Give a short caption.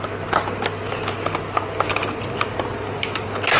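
Clicks and crackles of a clear plastic blister pack being handled and opened to take out a braided fishing line spool case.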